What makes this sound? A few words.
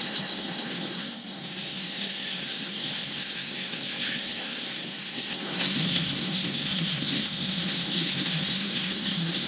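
shower head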